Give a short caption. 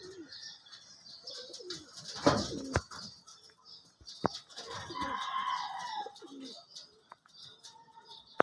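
Rock pigeons cooing while they peck and walk on a corrugated metal roof, with sharp taps and clicks on the metal.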